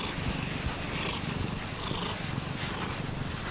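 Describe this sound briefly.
Domestic tabby cat purring while being stroked, with soft rustling of fur under the hand close to the microphone.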